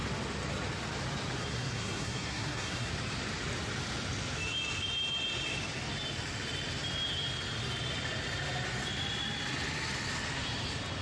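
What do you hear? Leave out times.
Outdoor city street ambience: a steady traffic rumble, with short high chirps now and then.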